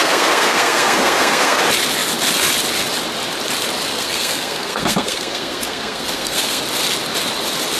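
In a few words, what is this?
foil crumpling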